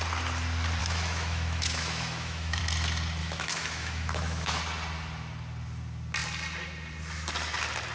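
Hockey goalie's skate blades scraping and swishing on the ice as he shuffles and pushes across the crease, in short irregular strokes, over a steady low hum.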